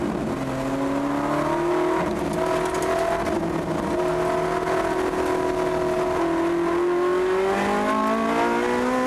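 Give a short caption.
Car engine heard from inside the cabin while lapping a race track, revving up through the gears in repeated rising sweeps and dropping back in pitch on lifts and downshifts for the corners.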